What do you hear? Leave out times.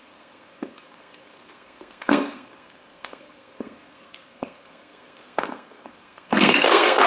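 Nike Air Max 90 sneaker soles stomping on and crushing the pieces of a small plastic-and-metal toy truck against a board: a series of sharp crunching impacts.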